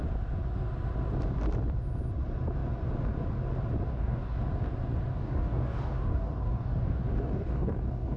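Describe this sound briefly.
Wind rushing over the microphone during a fast downhill bicycle ride on a road. It is a steady, loud, low rush with a few short knocks scattered through it.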